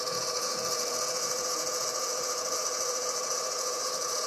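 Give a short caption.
Small solar-powered motor of a toy windmill whirring steadily as its plastic blades spin.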